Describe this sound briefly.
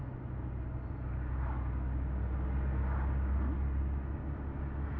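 Steady low rumble of a car driving at speed, heard from inside the cabin: engine and tyre noise, with a few brief swells of hiss.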